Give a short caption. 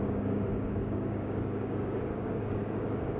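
A 12-valve VR6 engine and exhaust running at a steady speed, giving a steady droning note over a rumble.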